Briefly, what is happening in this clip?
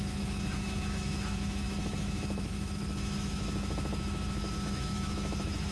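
Helicopter engine and rotor noise heard from inside the cabin in flight: a loud, steady drone with a few constant high-pitched whines over it.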